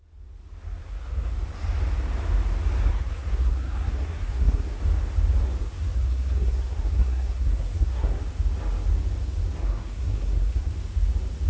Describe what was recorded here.
The palace of students [Room 27], Dnipro, Ukraine